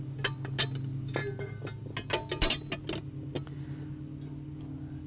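Steel mower-bagger bracket plates clinking and knocking against each other as they are handled and fitted together by hand: a string of sharp metallic knocks, loudest a little under three seconds in, over a steady low hum.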